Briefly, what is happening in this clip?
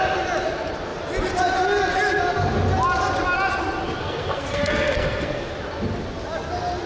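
Voices shouting in the arena while two wrestlers grapple on the mat. Short squeaks and dull thuds of wrestling shoes and bodies on the mat come through now and then.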